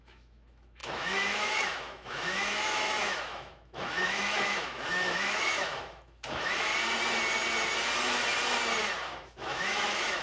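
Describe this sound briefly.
Countertop blender pulse-chopping green chili peppers and garlic in oil.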